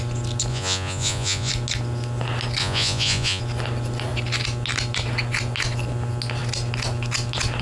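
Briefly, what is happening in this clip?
Knife whittling a small piece of wood by hand.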